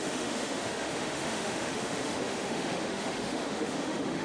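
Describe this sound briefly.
Freight cars (tank cars and covered hoppers) rolling past, with the steady noise of steel wheels running on the rails.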